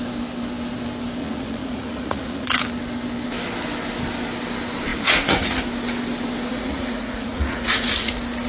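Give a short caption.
An LG Nexus smartphone being dropped repeatedly in drop tests, landing on its corner and hitting the ground with sharp knocks. There are about five separate impacts, some doubled.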